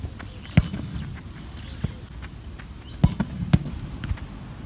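Football struck hard with a boot about a second in, a single sharp thud. Two more loud ball thuds follow about half a second apart a little past three seconds in, with fainter knocks between.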